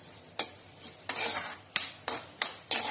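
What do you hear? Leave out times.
Metal ladle scraping and stirring chopped almonds around a metal wok as they roast in a little oil.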